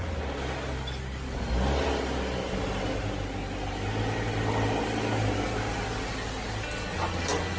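Subaru Outback pulling up a paved driveway and coming to a stop, its engine running, with a sharp click near the end.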